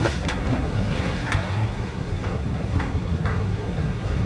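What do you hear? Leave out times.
Firewood crackling in a wood-burning stove over a steady low rumble, with sharp pops scattered throughout.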